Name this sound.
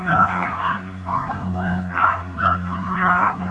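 dogs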